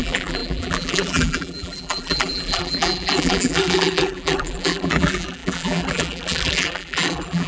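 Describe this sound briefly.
A door being handled and opened, with clicks and knocks, footsteps and the rustle of bags being carried.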